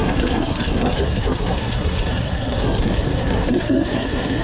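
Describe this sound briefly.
Dirt bike engine running on a trail ride, its pitch rising and falling as the throttle opens and closes, heard close from the bike.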